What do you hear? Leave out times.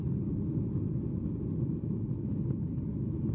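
Loud, steady cabin rumble of a Boeing 737-800 climbing out just after liftoff, its CFM56-7B engines at high thrust, heard from inside the cabin.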